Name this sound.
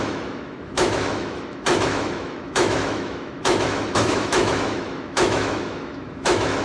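pistol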